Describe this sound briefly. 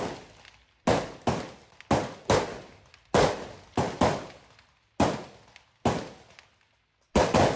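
Rifle fire from several shooters on a firing line: about twenty sharp shots at uneven spacing, each with a short echoing tail.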